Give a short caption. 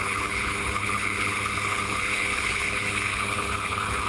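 Gyroplane engine and propeller running steadily in flight, recorded on board.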